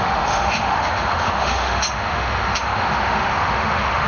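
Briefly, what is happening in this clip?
Steel rod clinking against a cast-iron bench vise several times, with faint metallic ringing, as the hot wand is set into the jaws, over a steady rushing noise.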